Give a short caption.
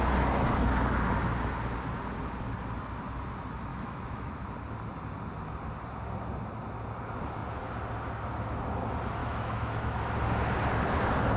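Road traffic.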